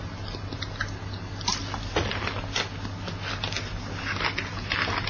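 A man drinking water close to the microphone: faint scattered clicks and mouth sounds of sipping and swallowing, over a low steady hum.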